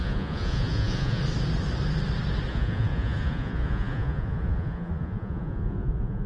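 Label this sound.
vehicle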